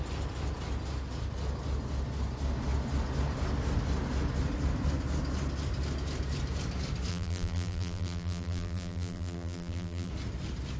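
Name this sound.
motorhome engine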